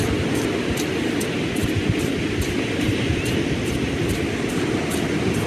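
Small ocean waves washing onto a sand beach: a steady low surf wash. A faint, even high ticking runs through it, about two to three ticks a second.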